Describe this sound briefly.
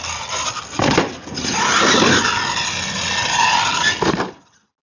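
Radio-controlled monster trucks running on a dirt course.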